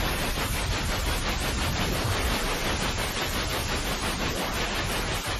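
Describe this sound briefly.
Steady white noise: an even hiss spread across the whole range, played as a sleep sound to lull a baby.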